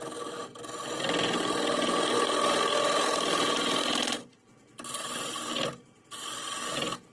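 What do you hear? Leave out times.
Gouge cutting into a walnut and cherry bowl blank spinning on a wood lathe: a steady scraping of the cut with a faint whine under it, breaking off abruptly several times and starting again.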